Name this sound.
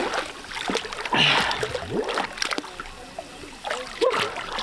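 water splashing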